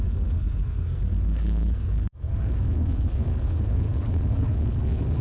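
Steady, heavy low rumble of a moving Volvo sleeper coach bus heard from inside the cabin: road and engine noise. It cuts out sharply for an instant about two seconds in and then carries on.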